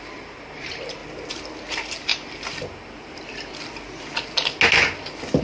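A hand mixing pizza dough with a little added water in a stainless steel bowl: faint squishing and light ticks, then a louder clatter from the metal bowl about four and a half seconds in.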